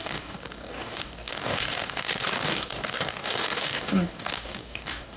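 The plastic bag of Utz Baked Cheddar Cheese Balls crinkles as it is handled, in irregular crackling bursts that are heaviest in the middle. There is one brief vocal sound about four seconds in.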